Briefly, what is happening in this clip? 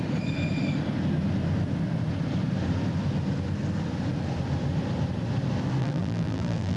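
A pack of dirt modified race cars running at speed on the track, their V8 engines making a loud, steady, continuous roar.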